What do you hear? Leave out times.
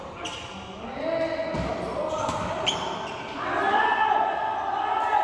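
Badminton rallies in an echoing sports hall: rackets strike the shuttlecock with short sharp clicks.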